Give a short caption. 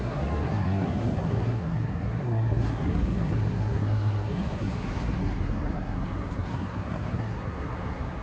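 Road traffic on a multi-lane city avenue: car engines and tyre noise from vehicles driving past.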